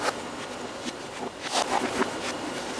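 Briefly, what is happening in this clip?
Shoes stepping and scuffing on a hard tiled floor: a handful of irregular knocks and scuffs.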